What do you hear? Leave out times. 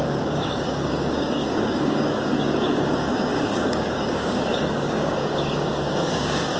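Steady outdoor background noise: an even, wind-like hiss over a faint low hum, with a few faint short high chirps.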